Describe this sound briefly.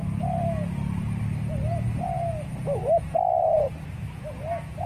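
Spotted dove cooing: repeated low, mellow coo phrases.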